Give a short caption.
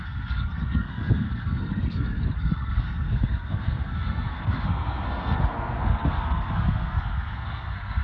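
A huge flock of snow geese calling, a dense, continuous din of many overlapping honks.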